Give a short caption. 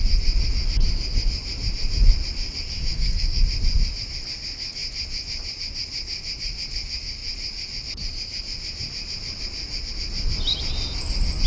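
A steady, high buzzing chorus of insects stridulating.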